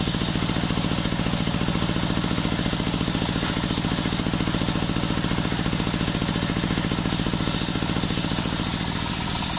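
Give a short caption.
Belt-driven table circular saw, powered by a stationary engine running steadily, ripping a jackfruit log lengthwise.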